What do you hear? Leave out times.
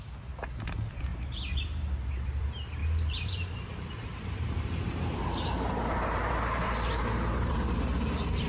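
Songbirds chirping over and over against a low steady rumble of outdoor background noise.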